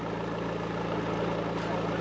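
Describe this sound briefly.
McLaren 650S Spider's 3.8-litre twin-turbo V8 idling steadily.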